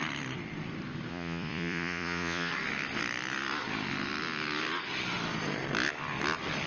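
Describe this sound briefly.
Motocross bikes racing past. Their engines rev hard, with the pitch climbing and falling again and again as the riders accelerate, shift and back off.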